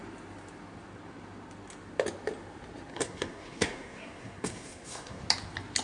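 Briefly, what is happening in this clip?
Plastic clicks and knocks as the lid is fitted onto a pull-cord hand chopper.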